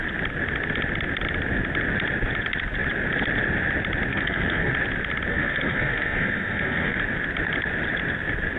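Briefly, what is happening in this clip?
Mountain bike being ridden on a trail: a steady rolling rattle, with scattered ticks and knocks.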